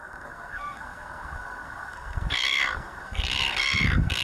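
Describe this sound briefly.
Red-billed gulls calling.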